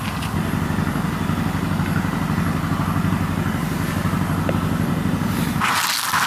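Low, steady engine-like rumble that cuts off abruptly a little over five and a half seconds in, followed by a short burst of hissy rustling noise.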